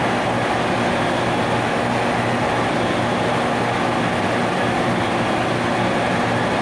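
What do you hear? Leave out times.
Industrial compressor running steadily: a constant low mechanical hum with a dense rushing noise over it, unchanging throughout.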